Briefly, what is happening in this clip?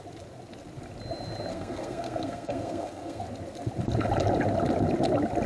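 Scuba diver breathing through a regulator underwater.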